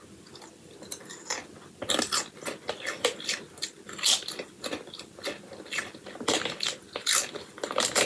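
Thin potato chips being bitten and chewed: short crisp crunches spaced a second or more apart. Near the end a plastic chip bag starts to crinkle.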